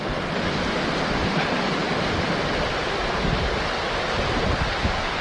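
Small mountain stream rushing over stones, a steady wash of water. Gusts of wind buffet the microphone in the second half, with a strong low rumble near the end.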